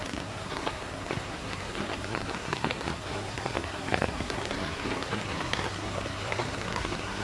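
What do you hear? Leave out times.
Old film soundtrack noise: a steady low hum and hiss with scattered crackles and pops.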